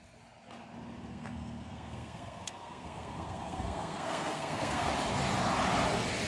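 City bus driving past close by. Its sound builds, is loudest as it passes alongside about five to six seconds in, then starts to fade.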